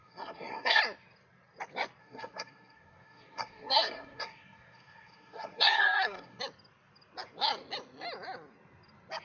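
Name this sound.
puppy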